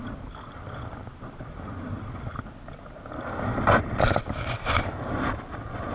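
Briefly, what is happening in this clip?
Gear being handled on a plastic fishing kayak.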